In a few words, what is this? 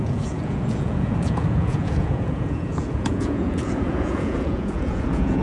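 engine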